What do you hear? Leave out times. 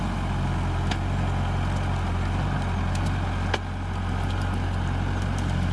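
Compact tractor's engine running steadily as its front loader pushes a brush pile, with dry branches snapping and cracking throughout.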